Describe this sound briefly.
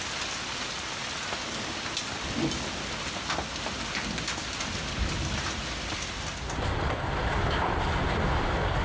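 Hail and heavy rain pelting down, a dense steady hiss studded with sharp ticks of hailstones striking roof tiles and hard surfaces.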